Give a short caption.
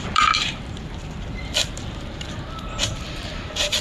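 Small dried fish being trimmed against an upright kitchen blade: about ten scattered short, crisp snips and clicks as heads and tails are cut off, with light metallic clinks.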